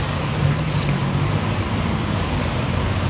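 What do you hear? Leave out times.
Steady outdoor background noise.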